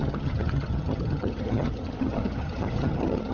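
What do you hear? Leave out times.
Mountain bike rolling over rocky, loose-stone trail: tyres crunching on stone and gravel, with frequent irregular knocks and rattles from the bike.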